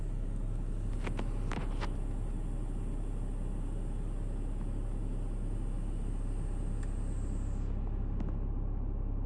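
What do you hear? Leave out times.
Steady low rumble.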